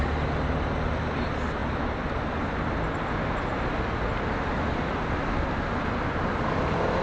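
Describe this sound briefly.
Busy street traffic.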